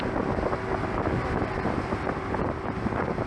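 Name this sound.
motorboat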